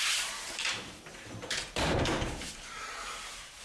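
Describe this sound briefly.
Door handling in a small room.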